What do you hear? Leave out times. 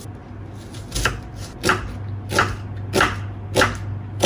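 Scattered light clicks and knocks of kitchen handling.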